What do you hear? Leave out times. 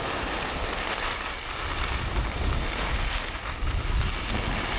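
Wind buffeting the microphone of a camera carried by a skier going downhill, a steady rumble over the hiss of skis sliding on groomed snow.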